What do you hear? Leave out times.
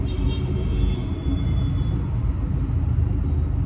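Steady low background rumble, the kind made by road traffic heard from indoors.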